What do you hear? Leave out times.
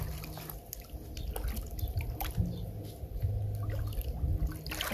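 Water splashing and trickling.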